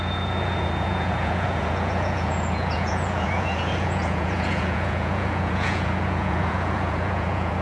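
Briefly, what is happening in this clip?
Narrowboat's diesel engine running steadily at cruising speed, a low even hum, over the noise of motorway traffic.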